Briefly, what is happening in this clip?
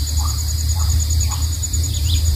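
An insect trilling steadily in a high, fast-pulsing tone, over a low rumble.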